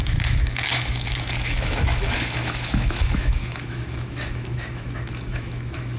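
Corgi puppy shuffling about on a fleece blanket: soft rustles and scratchy clicks, with a few low bumps about half a second in and again around two and a half seconds in. A steady low hum runs underneath.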